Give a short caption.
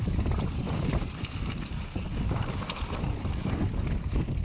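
Mondraker Chaser e-mountain bike descending a rough forest trail at speed: a continuous rumble and rushing wind on the microphone, broken by uneven knocks and rattles as the bike hits roots, stones and drops.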